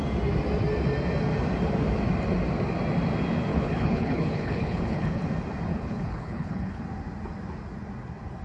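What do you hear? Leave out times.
Alstom Citadis 305 tram passing on the track: its running noise.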